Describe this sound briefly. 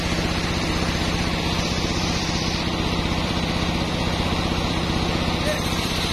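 Log band saw running steadily with a low motor hum as its blade cuts lengthwise through a teak log.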